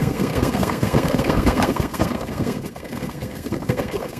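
Pull-wagon rolling over rocks, heard from inside its bed: a continuous jolting rumble and rattle of irregular knocks, easing for about a second partway through.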